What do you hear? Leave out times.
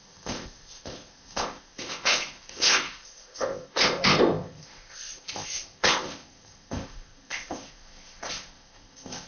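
Irregular knocks and clatters of tools being handled: a drill stand is put away and a corded drill-mixer picked up, with footsteps across a small workshop.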